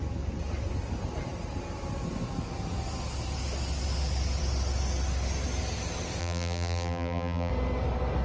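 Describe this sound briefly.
Diesel push-pull commuter train departing past the platform: a steady low rumble of coach wheels on rail and the HSP46 locomotive's diesel engine under load as it nears.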